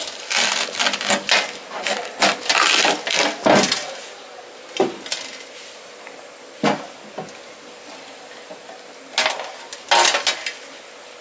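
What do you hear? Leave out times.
Kitchen knife cutting through a large white yam (kaachil).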